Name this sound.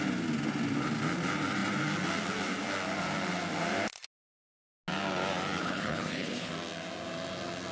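motorcycle engines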